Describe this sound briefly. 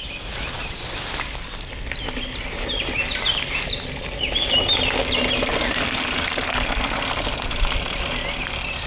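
Songbirds singing in woodland.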